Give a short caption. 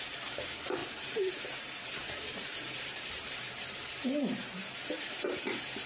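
Oil heating in a steel kadai on the stove: a faint, steady sizzle with scattered small pops and clicks.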